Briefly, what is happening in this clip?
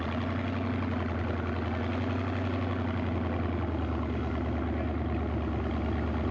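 Engine of a modified Jeep-style off-road trial 4x4 running steadily at low revs as it crawls over rock, a low rumble.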